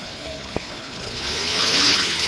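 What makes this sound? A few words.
motor scooter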